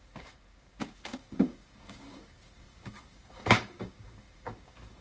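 Scattered light clicks and knocks of handling, about seven of them, the loudest about three and a half seconds in.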